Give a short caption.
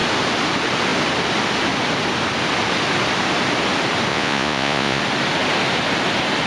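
Loud, steady rush of whitewater as a fast, swollen mountain river pours over and around boulders.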